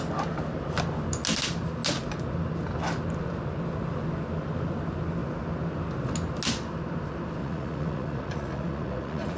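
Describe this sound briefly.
Desk air-circulator fan running with a steady whir and low hum.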